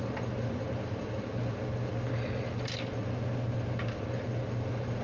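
Steady low hum of room background, with a few faint clicks of small plastic Unifix cubes being picked up and set down on a wooden table, the clearest about two and a half seconds in.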